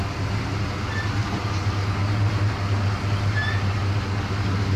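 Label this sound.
truck engine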